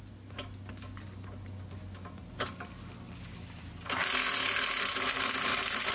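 Handheld power tool running on a 13 mm socket, backing out a rear wheel hub bolt. It holds a steady motor hum for about four seconds, then turns into a louder, harsher rushing noise near the end.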